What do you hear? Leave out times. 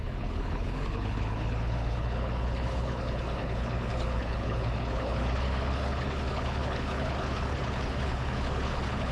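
International Harvester 1256 tractor's diesel engine running steadily.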